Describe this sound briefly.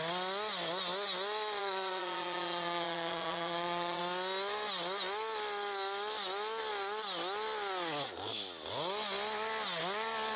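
Husqvarna 555 two-stroke chainsaw with first-generation AutoTune running at full throttle.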